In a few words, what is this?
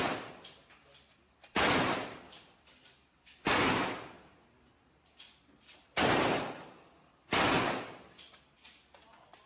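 gunshot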